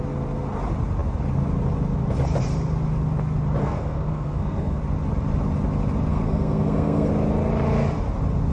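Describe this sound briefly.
Ford Mustang GT's 5.0-litre V8 heard from inside the cabin, revving up and falling back and cruising steadily, with sharp exhaust pops and crackles on let-off and downshifts from its burble tune.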